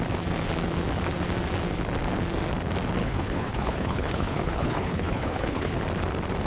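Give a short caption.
DJI Phantom 2 quadcopter's electric motors and propellers heard from its own gimbal camera.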